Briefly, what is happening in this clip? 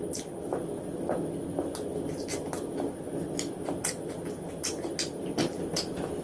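Close-miked chewing and mouth smacking of a person eating fried fish and fried rice, with frequent sharp clicks from the mouth.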